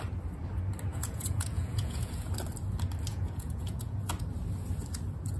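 Plastic motor-oil bottle being handled and its screw cap twisted off: a scatter of faint clicks and plastic crackles, the sharpest just after the start, over a low steady hum.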